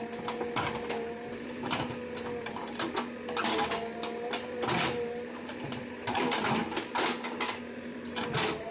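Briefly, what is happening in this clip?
JCB 3DX backhoe loader digging with its backhoe arm: the diesel engine runs steadily.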